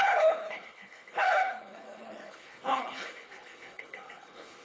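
A dog barks three times: two loud barks in the first second and a half, then a weaker third about three seconds in.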